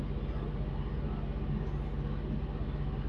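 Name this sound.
diesel engine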